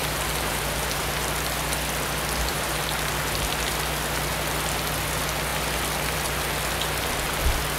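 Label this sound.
room tone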